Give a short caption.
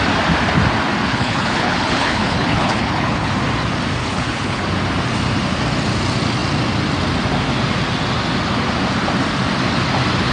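Jet noise from a Boeing 737-900ER's two CFM56-7B turbofans as the airliner passes overhead at altitude: a steady, even roar with no change in level.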